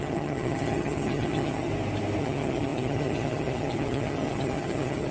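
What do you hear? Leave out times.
Tractor diesel engine running steadily while pulling a seed drill during soybean sowing.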